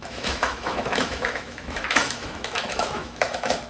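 A paperboard Popin' Cookin' candy-kit box being torn open by hand: an irregular run of crackling tears and rustles.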